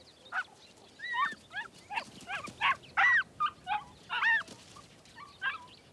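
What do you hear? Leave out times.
Ethiopian wolves whining, squealing and yelping in many short, high-pitched calls, some sliding up and down in pitch.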